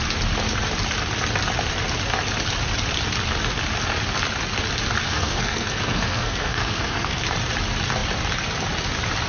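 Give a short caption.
Steady downpour of tropical rain falling on wet brick paving and leaves, an even hiss.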